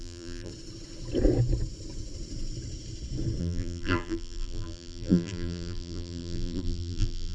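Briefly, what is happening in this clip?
Muffled underwater sound from a camera held under seawater.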